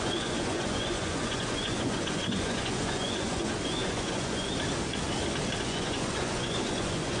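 Antique capucin-type clockwork roasting jack running: its wound gear train and turning spits give faint, irregular light ticks and clicks, with one slightly louder knock about two and a half seconds in.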